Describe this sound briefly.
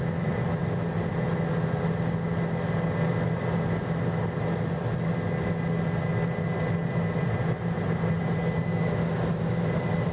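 Helicopter in flight: a steady, loud low drone from the rotor and engine with a thin constant high whine above it, unchanging throughout.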